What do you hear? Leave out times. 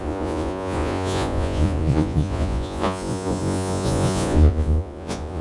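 Water from a hose spray nozzle running and splashing in a tiled grooming tub while a wet, soapy dog is scrubbed and rinsed by hand, with a few short knocks.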